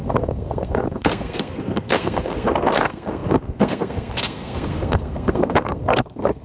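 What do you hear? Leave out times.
Honour guard soldiers marching in a ceremonial high step, their boots striking a stone floor in a string of sharp, irregular strikes.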